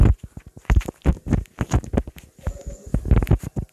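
A rapid, irregular run of loud low thumps and clicks, about a dozen in three and a half seconds, with sound cutting out completely between them.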